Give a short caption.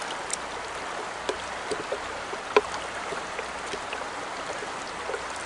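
Shallow stream flowing over rocks: a steady rush of water.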